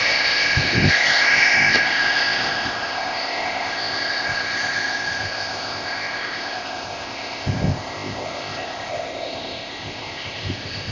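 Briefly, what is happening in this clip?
A jet airliner's engines whining steadily after landing.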